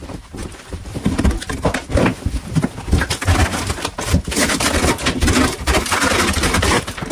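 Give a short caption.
Plaster and rotted wood being pulled by hand out of a wall, crumbling and dropping in irregular knocks and crackles.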